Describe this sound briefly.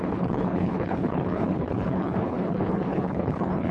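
Honda CBR650R's inline-four engine running at steady high revs.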